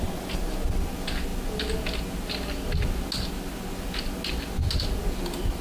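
Typing on a computer keyboard: irregular, quick keystroke clicks with a few dull thumps among them.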